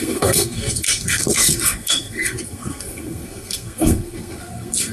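Metal spoon clinking and scraping against a small plastic cup of Cinnamon Toast Crunch and milk, mixed with crunchy chewing of the cereal. Scattered short clicks and crackles, the louder ones in the first two seconds and another about four seconds in.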